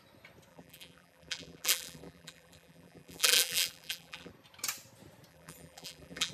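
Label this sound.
rooster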